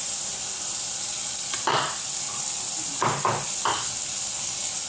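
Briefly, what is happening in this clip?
Kitchen tap running steadily into a stainless steel sink while a plastic basin and dishes are rinsed and handled, with several knocks and clatters of dishes.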